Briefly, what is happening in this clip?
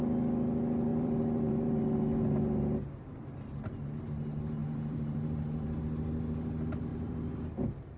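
International 9300 truck's diesel engine running. Its note changes in steps.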